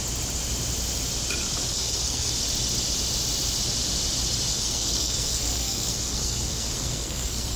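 A steady, high-pitched insect chorus from the summer trees, swelling a little in the middle, over a low steady rumble.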